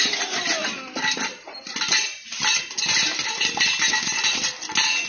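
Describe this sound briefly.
Popcorn kernels popping fast and densely inside a covered stainless-steel pot, the pops clinking against the metal lid.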